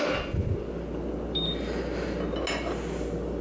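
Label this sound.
spoon and pan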